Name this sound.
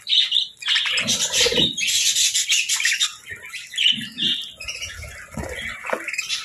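budgie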